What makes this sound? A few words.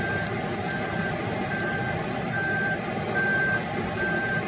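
wheel loader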